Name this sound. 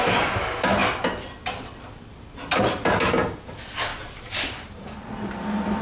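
grinder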